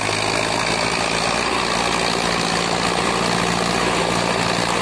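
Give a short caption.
ACE DI-6565 tractor's diesel engine running steadily under load while it drives a 2-metre rotavator through the soil, growing gradually louder as the tractor draws nearer.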